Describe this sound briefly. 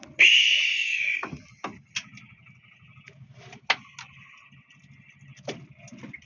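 A squid hauled up out of the sea on a hand line and jig.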